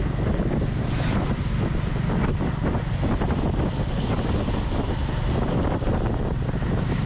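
Motorbike-drawn tuk-tuk under way: its motorbike engine running steadily with road noise, and wind buffeting the microphone.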